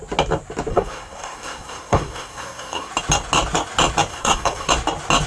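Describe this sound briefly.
Hermetic refrigerator compressor shaken hard by hand with petrol inside: rapid metallic rattling and clinking as the compressor is rocked back and forth, flushing out its dirty, blackened oil.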